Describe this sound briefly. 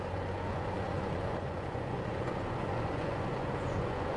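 An engine running steadily, a constant low rumble with no change in speed.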